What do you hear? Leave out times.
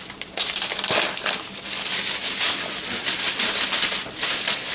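Thin clear plastic bag of ridged potato chips crinkling and crackling as it is handled, gathered at the top and knotted shut, with irregular sharp crackles throughout.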